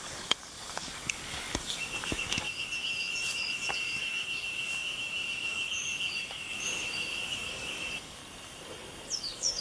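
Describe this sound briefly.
Mountain forest ambience.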